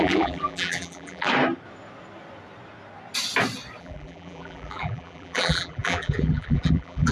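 A spot welder buzzing in short bursts as steel wires are welded onto a wire-rack frame, followed by scattered clicks. Near the end, steel wire rods clink and knock as they are laid into the frame on the metal table.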